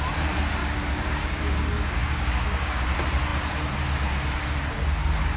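Outdoor background noise: a steady low rumble with faint distant voices.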